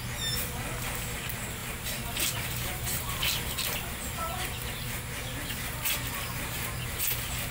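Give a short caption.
Clothes being scrubbed and wrung by hand over a metal basin of water: a few faint splashes and drips at scattered moments. A bird chirps briefly in the background.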